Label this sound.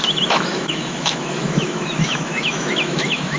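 birds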